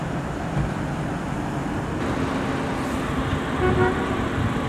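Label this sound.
traffic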